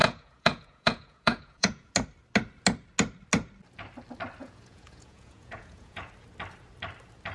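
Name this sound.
knocking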